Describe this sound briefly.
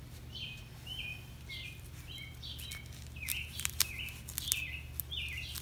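Birds chirping in short, repeated calls over a steady low hum.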